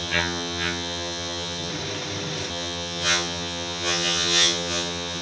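Thick bean curry simmering in a steel pan on a gas burner, with a few short pops from bursting bubbles, several close together about three and a half to four and a half seconds in, over a steady hum.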